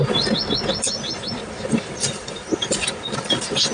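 A small bird calls a quick run of about ten short, high chirps lasting about a second, with a single high note near the end. Faint clicks and taps from people eating are scattered throughout.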